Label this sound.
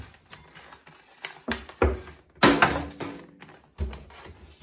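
handling noise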